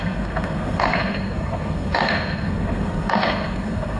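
Slow, even metronome ticks over loudspeakers, about one a second, each with a short ring: the metronome beat that marks a minute of silence.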